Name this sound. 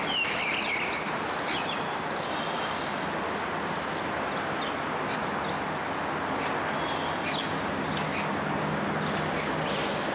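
birds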